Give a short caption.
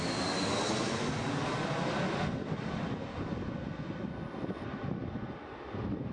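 Airbus A320-200 jet airliner on final approach, flying low overhead with its gear down.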